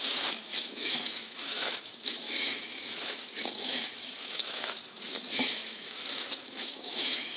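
Crisp fried gram-flour sev being crushed by hand in a metal wok: a continuous, irregular crunching and crackling as the brittle strands snap into small pieces.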